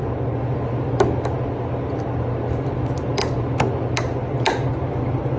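Steel needle-nose pliers clicking against a C-clip and drive gear as the clip is worked onto a mower wheel's gear shaft: about five sharp metal ticks, spaced unevenly.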